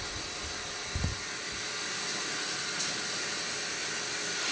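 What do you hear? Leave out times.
Shower running.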